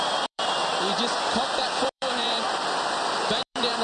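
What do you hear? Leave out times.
Tennis rally.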